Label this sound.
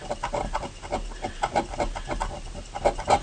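scratch-off ticket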